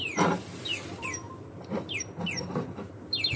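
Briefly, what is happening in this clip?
A bird chirping.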